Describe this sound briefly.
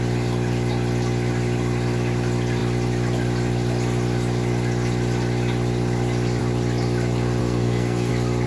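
Aquarium pump running steadily: a constant low hum with a stack of overtones over an even hiss of moving water.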